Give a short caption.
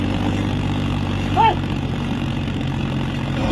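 Mahindra 275 DI tractor's three-cylinder diesel engine running steadily while hauling a trolley of soil.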